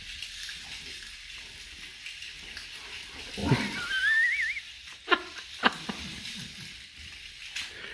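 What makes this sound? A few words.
dog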